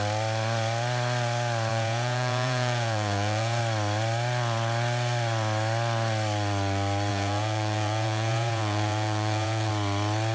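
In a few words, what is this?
chainsaw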